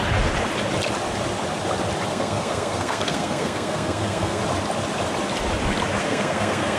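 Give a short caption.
Steady rush of running water from a small creek, with a few faint clicks.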